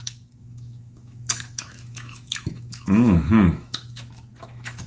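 Close-miked chewing and lip smacking of a mouthful of seafood, with many short wet clicks. About three seconds in, a brief wordless hummed "mmm" breaks in.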